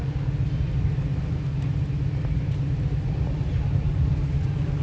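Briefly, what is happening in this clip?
An engine running steadily: a low rumble with a steady hum that holds the same pitch throughout.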